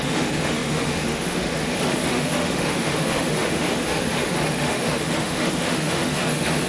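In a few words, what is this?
machine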